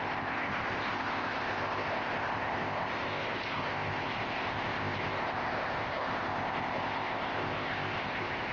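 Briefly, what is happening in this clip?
Steady outdoor wind noise over a wide river.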